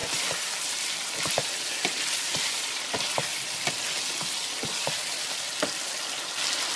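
Chicken and masala frying in oil in a karahi, sizzling steadily, with a spatula knocking and scraping against the pan every second or so as it is stirred. This is the bhuna stage: the cooking water has been dried off and the masala is fried until the oil separates.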